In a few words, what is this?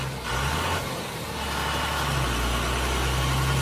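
truck engine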